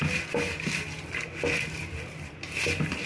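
A spoon stirring and scraping onions, spices, herbs and oil inside a pressure cooker, knocking against the pot several times at an irregular pace.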